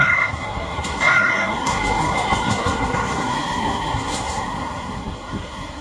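Brookville Liberty streetcar giving two short horn blasts about a second apart, then passing close by on its street-running rails, its rumble swelling and fading as it goes.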